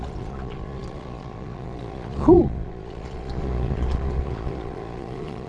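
Electric trolling motor, a Minn Kota Endura Max, humming steadily on a fishing kayak, with wind rumbling on the microphone that grows stronger for about a second just past the middle.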